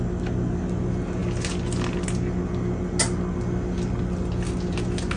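Raw bacon strips being peeled from the pack and laid on a griddle: faint soft squishes and small clicks, one a little sharper about two and a half seconds in, over a steady low hum.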